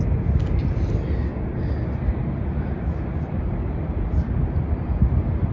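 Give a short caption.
Outdoor city ambience: a steady low rumble of distant traffic and air, with a few faint ticks and no clear single event.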